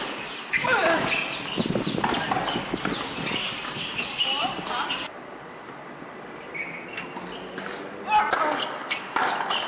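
People talking, mixed with a few sharp knocks of a tennis ball being struck by a racket or bouncing on a hard court.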